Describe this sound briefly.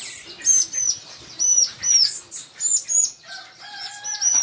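Cucak jenggot (bulbul) chick making high, repeated begging chirps in quick runs while it is hand-fed in its cage.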